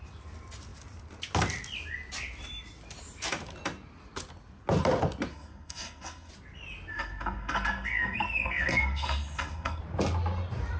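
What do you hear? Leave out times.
Small birds chirping outdoors over a scatter of light clicks and knocks from handling things on a table.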